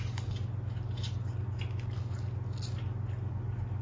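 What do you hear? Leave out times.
A steady low hum with a few faint, short clicks and crackles of handling food and packaging, as a slice of pizza is pulled from its cardboard box.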